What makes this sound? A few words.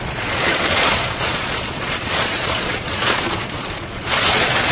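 tissue paper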